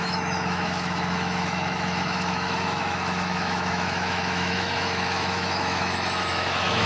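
An engine running steadily with an even hum, its note shifting slightly about six and a half seconds in.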